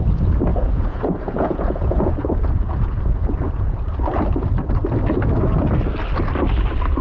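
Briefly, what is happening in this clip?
Wind buffeting the microphone, over waves sloshing and slapping against a floating wooden footbridge that moves with the chop.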